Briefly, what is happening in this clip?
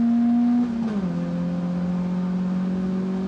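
Peugeot 106 GTI's 1.6-litre 16-valve four-cylinder engine at racing speed, heard from inside the cabin.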